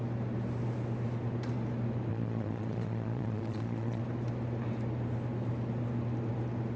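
A steady low mechanical hum, with faint wet squishing and a few light clicks as rubber-gloved hands toss seasoned green onion kimchi in a stainless steel bowl.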